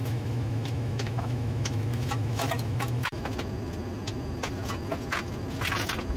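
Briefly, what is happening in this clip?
Packaging being stripped off a boxed e-bike by hand: irregular sharp clicks and snaps of zip ties being cut and plastic and foam wrap being pulled away, over a steady low hum.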